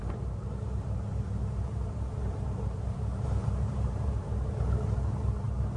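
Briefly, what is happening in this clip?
A motorboat's engine running, with water rushing along the hull and wake.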